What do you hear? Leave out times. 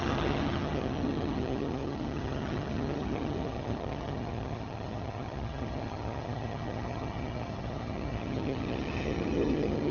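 A diesel locomotive idling steadily.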